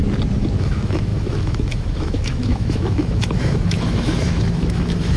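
Close-up chewing and crunching of singju, a raw salad eaten with cabbage leaves, heard as irregular crunches and mouth clicks.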